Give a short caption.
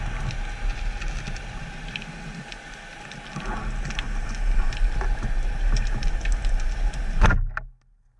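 Underwater sound through a camera housing mounted on a speargun: a steady hiss with scattered faint clicks.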